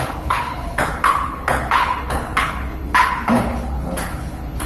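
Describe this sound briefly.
Table tennis rally.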